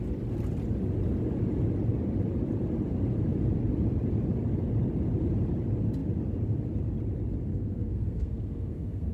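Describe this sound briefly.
Cabin noise of an Airbus A320 on its landing rollout with spoilers raised.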